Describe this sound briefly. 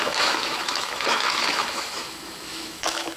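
Chopped raw onion being handled and dropped by hand into a crock pot of soup.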